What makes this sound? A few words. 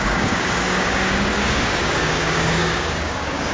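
traffic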